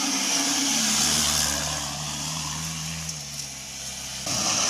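Off-road vehicle's engine running under load, its pitch rising a little and then fading away; about four and a half seconds in the sound switches abruptly to a louder, noisier engine.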